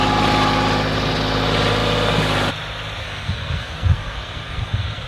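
Compact tractor engine running steadily close by. About two and a half seconds in it cuts to a fainter engine rumble with low gusts of wind on the microphone.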